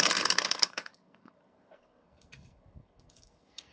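Two dice rattling in a clear plastic dice dome as it is shaken: a dense clatter for about the first second, then a few faint clicks as the dice settle.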